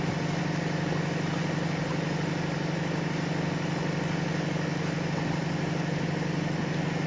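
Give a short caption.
A boat's engine running steadily, with a low even hum.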